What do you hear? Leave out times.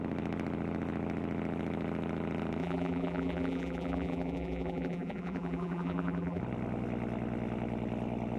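Caterpillar 3406E diesel truck engine under load, running through 6-inch stacks and an Aero Turbine 5050xl muffler.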